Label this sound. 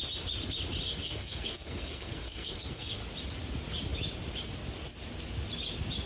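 songbird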